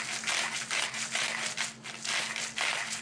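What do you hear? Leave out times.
Hand-held spice grinder twisted over a bowl of food.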